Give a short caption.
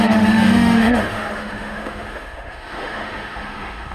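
A tricopter's three brushless motors and propellers running at a steady buzzing hum, the pitch wavering a little as the throttle shifts.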